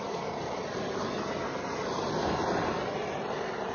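Handheld gas torch burning with a steady hissing roar as its flame is passed over new plastic to burn off the mold release.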